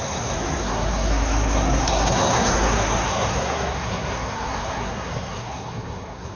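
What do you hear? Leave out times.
Road traffic noise.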